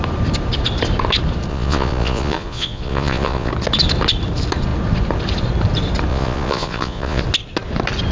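Tennis rally on a hard court: sharp, irregular pops of the ball off the strings and the court, with a crisp racket strike about four seconds in, over a steady low rumble.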